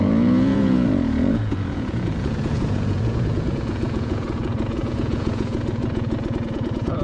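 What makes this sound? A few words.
dirt bike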